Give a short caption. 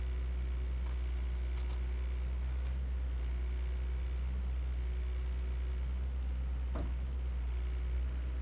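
Diesel engines of two compact track loaders, an IHI CL35 and a Takeuchi, running steadily under load as they carry a small garage.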